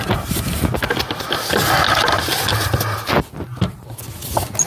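Gloved hands working on parts under a car, fitting a small cover and handling the steering parts: scattered clicks and knocks with some scraping, the loudest knock about three seconds in.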